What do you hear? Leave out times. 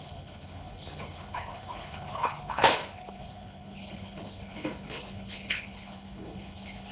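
Scattered clicks and knocks of objects being handled.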